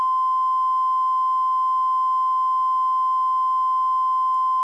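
Broadcast test tone played with colour bars at the head of a tape: one steady, loud pure tone that cuts off suddenly just before the end.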